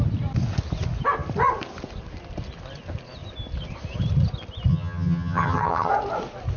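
Footsteps of several people walking on a dirt path, uneven low thumps, with indistinct voices of a group in the background.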